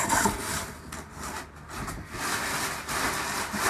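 Cardboard shipping box being opened and rummaged by hand: irregular scraping and rustling of cardboard flaps and packing material.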